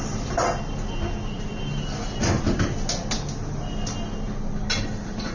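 Kitchenware being handled at a counter: a few scattered sharp knocks and clicks, the loudest about half a second in and a cluster a little before the middle.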